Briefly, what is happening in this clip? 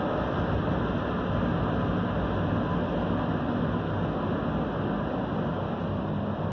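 Passenger train running along the line, heard from inside the carriage: a steady, loud rumble of wheels on rails and running noise.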